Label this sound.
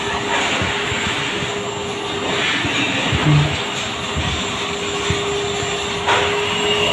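motor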